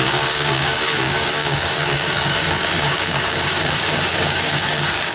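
Milwaukee cordless electric ratchet running continuously as it spins off the lower 17 mm nut of a front sway bar end link. It gives a steady whir with an even pulsing underneath and stops just before the end.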